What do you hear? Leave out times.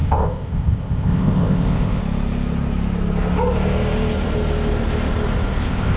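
Vespa scooter's engine running on the road with steady road noise.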